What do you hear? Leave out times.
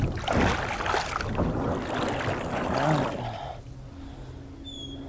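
A plastic sit-on-top fishing kayak, a Pelican Catch 130 HD, being pushed off a gravel shore into shallow water.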